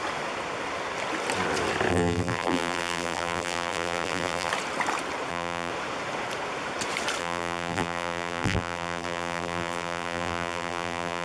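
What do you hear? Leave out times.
Shallow river running over rocks.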